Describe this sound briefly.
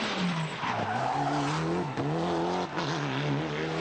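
Mitsubishi Lancer Evolution rally car's turbocharged 2.0-litre four-cylinder engine driven hard. Its pitch climbs and drops again and again as the driver shifts gear and lifts off through the corners.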